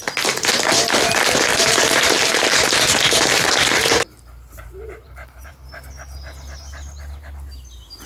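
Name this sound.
dog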